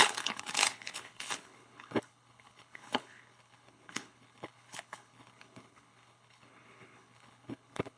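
Foil wrapper of a Pokémon trading card booster pack crinkling as it is torn open, loudest in the first second or so. Then a few short, soft clicks and rustles as the cards are pulled out and handled.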